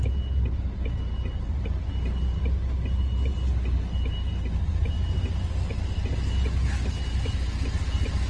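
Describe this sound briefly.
Lorry diesel engine running at low revs as the truck creeps along, a steady low rumble heard from inside the cab.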